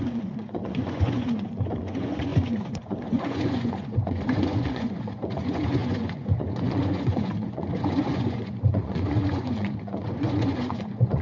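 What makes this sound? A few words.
washing machine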